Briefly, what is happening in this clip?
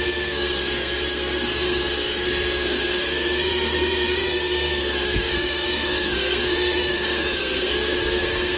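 Handheld rotary tool spinning a yellow foam polishing pad with fine polishing compound against the 2K clear coat of a plastic model car body. It runs as a steady high-pitched whine that wavers slightly in pitch.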